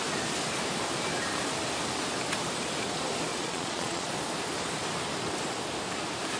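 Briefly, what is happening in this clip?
Steady outdoor background hiss with a few faint light clicks.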